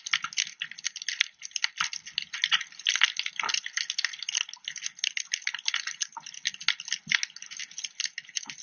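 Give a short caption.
Underwater reef ambience: a dense, steady crackle of fast clicks, typical of snapping shrimp on a reef.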